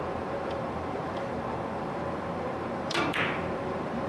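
Carom billiard balls clicking: two sharp clicks about a fifth of a second apart, the cue tip striking the cue ball and then the cue ball hitting another ball, the second with a brief ring. Quiet hall room tone underneath.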